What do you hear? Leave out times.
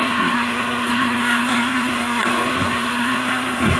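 Eating by hand: scattered soft clicks and knocks as fries and fried food are picked up and chewed, over a steady electrical hum.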